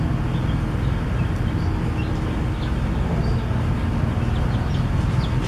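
A steady low mechanical hum, like a motor or engine running, with a few faint, short high chirps over it.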